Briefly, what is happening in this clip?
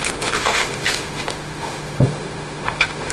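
Green slime squeezed and kneaded in the hands.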